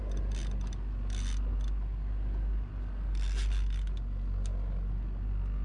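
Baitcasting reel clicking and ratcheting in short bursts while a hooked salmon is played on a bent trolling rod, over the steady low hum of the boat's outboard motor.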